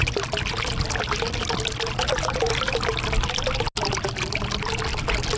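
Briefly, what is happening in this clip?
Water trickling and bubbling steadily, with many small rising bubble blips.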